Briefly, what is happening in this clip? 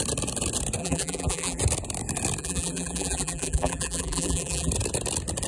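Ground fountain fireworks spraying sparks: a steady, high hiss peppered with dense crackling.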